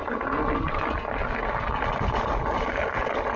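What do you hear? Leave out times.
Tyres of a Lectric XP electric fat-tyre bike rolling over rough dirt: a steady gritty rolling noise with many small clicks and rattles.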